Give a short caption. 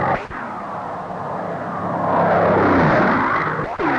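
Curtiss Tomahawk fighters' Allison V-12 engines passing low several times, the engine pitch dropping steeply as each one goes by.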